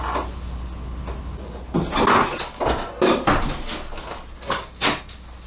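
Scattered knocks and clunks of a plastic ride-on toy car's body being bumped and handled as someone climbs out of it, with shuffling about; the knocks start about one and a half seconds in.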